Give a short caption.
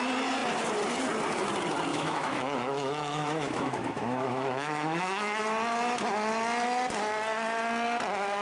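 Citroën DS3 WRC rally car's 1.6-litre turbocharged four-cylinder engine working through a slow, twisty section, the revs rising and falling with throttle and gearchanges.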